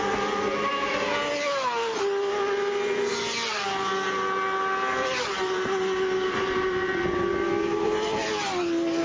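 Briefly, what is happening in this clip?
600–1000cc racing superbikes passing flat out one after another at high revs. Each engine note drops sharply in pitch as its bike goes by, several times over.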